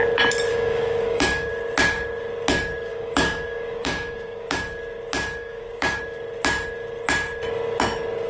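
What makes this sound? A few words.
hammer on anvil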